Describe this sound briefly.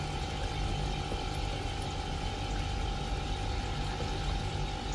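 Aquarium pump running: a steady low hum with one constant higher tone over it, and water moving in the tank.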